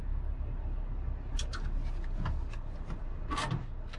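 Low, steady rumble of a VW Transporter T6.1 camper van moving slowly, heard from inside the cab, with a few short clicks and knocks. The loudest knock comes about three and a half seconds in.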